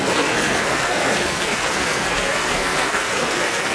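Live audience applauding: a steady, even clapping.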